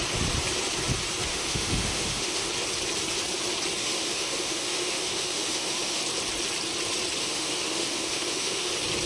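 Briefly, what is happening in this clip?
Heavy downpour, a steady dense hiss of rain pelting corrugated sheet roofs and muddy ground in a strong storm wind.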